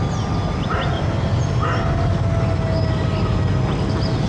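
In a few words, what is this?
outdoor ambience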